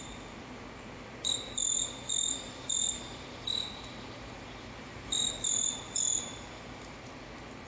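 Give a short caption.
Short-tailed pygmy-tyrant (caçula, Myiornis ecaudatus) singing.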